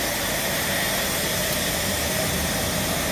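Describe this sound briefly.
Environmental test chamber running with its door open, its circulation fan and refrigeration machinery making a steady hum and rush of air.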